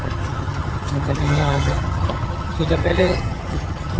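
Motorcycle engine running steadily under way, a low pulsing rumble.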